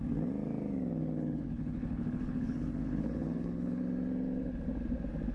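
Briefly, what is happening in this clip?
Yamaha R1 sport bike's inline-four engine pulling away and accelerating. Its pitch climbs and drops back several times as it shifts up through the gears.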